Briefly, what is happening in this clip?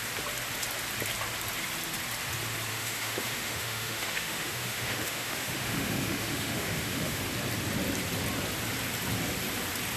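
Steady rain falling on stone paving and foliage, an even hiss throughout.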